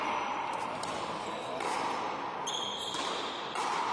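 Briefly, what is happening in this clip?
Frontenis rally: a hard rubber ball is struck by strung rackets and smacks against the frontón wall and floor.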